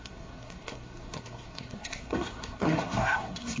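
Plastic-sleeved one-ounce silver rounds being handled and set down on a wooden table: soft plastic clicks, then two sharp knocks about half a second apart a little past the middle.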